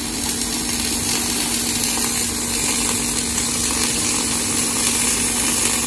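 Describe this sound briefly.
A welding robot's arc welding torch running a continuous weld: a steady hiss over a low steady hum.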